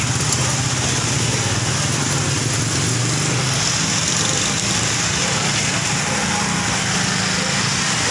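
Engines of slow road traffic running steadily, with small motorcycle engines close by; a low drone that eases a little about halfway through.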